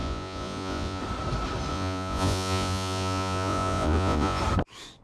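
Electric commuter train running into a station: a steady rumble with a thin high whine, and sharp wheel clacks over rail joints once about two seconds in and twice more near the end. The sound cuts off suddenly shortly before the end.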